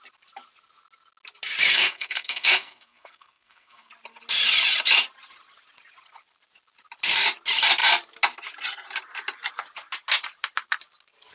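Cordless drill driving screws into pine to fasten a metal drawer slide: three short bursts of about a second each, with small knocks and clicks between them.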